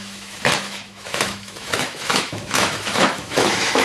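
Plastic stretch wrap crinkling and tearing as it is cut and pulled off a powder-coated motorcycle frame: an irregular run of sharp crackles and snaps.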